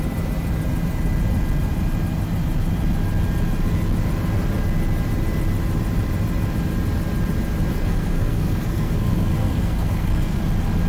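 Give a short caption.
Helicopter in flight heard from inside the cabin: steady, loud engine and rotor noise, a deep rumble with a few steady high whining tones over it.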